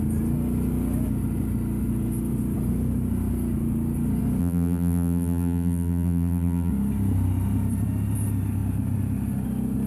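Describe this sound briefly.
Can-Am Outlander ATV engine running under way, its pitch rising and falling with the throttle.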